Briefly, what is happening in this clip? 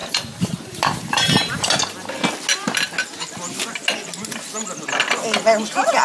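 Irregular metallic clicks and clanks of hose couplings and fittings being handled and connected at a portable fire pump, with voices calling throughout.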